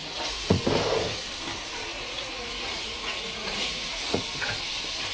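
Mutton pieces sizzling as they fry in oil in a large metal pot, stirred with a spoon that knocks sharply against the pot twice, about half a second in and again later.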